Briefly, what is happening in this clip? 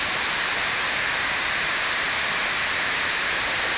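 Heavy rain mixed with hail pouring down in a hailstorm: a loud, unbroken hiss with no letup, loud enough to overload the microphone.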